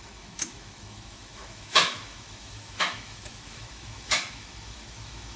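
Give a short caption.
Saucepan of boiling water with egg noodles cooking in it, a steady quiet bubbling hiss over a low hum, broken by about half a dozen sharp clicks.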